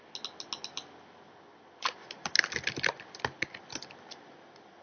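Typing on a computer keyboard: a short run of about six keystrokes, a pause of about a second, then a quicker flurry of keystrokes lasting about two seconds that tails off near the end.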